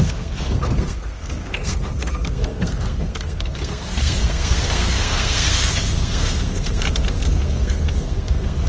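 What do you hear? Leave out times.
1988 Suzuki SJ413 Samurai's 1.3-litre four-cylinder engine running as the vehicle drives along a rough track, with a steady low rumble and scattered knocks and rattles.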